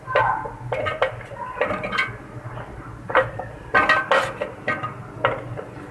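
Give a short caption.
Chopped onion and garlic pieces dropped and pushed off a cutting board into a stainless steel grinder jar: irregular light taps and clinks against the metal, a dozen or so, some with a brief ring.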